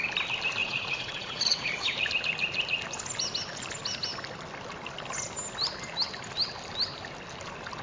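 Small birds chirping over the steady rush of a waterfall and water trickling over rock. Twice there is a run of quick, downward-sliding whistled notes.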